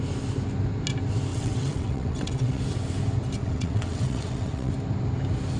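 A steady low hum, with a few soft clicks and scrapes as a silicone spatula stirs thick chocolate cake batter in a glass bowl.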